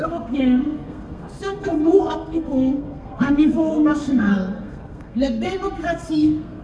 Brussels, Rue de la Loi, European demonstration near the European Parliament.
Manifestation Rue de la Loi, près du Parlement.